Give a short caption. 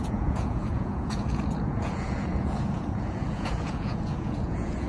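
Steady low background hum with light footsteps and faint handling noise from a handheld phone camera being walked around a parked vehicle.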